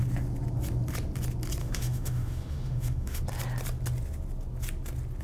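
A deck of tarot cards being shuffled by hand: an irregular run of light card clicks and flicks, several a second, over a low steady hum.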